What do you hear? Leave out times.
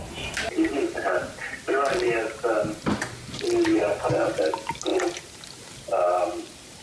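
A person's voice, indistinct, with a few sharp clicks among it.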